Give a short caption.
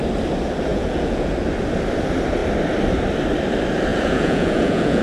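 Steady rush of surf and wind over a shallow reef, heaviest in the low end, with wind buffeting the microphone.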